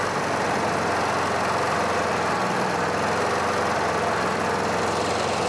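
Briggs & Stratton P3000 inverter generator running steadily at close range; its engine note shifts a little as it is switched into eco mode.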